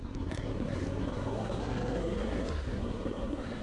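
Suzuki V-Strom 1050XT's V-twin engine pulling away from a standstill, its pitch rising as it accelerates, then dropping suddenly after nearly three seconds as it shifts up a gear before pulling on.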